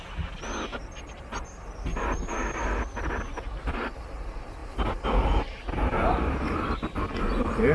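Outdoor street ambience: a steady low rumble like passing traffic, with brief voices of passers-by.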